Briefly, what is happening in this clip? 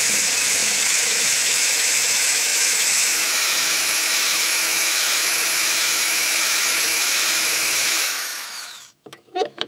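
Electric drill spinning a small sandpaper drum mounted on a rivet mandrel.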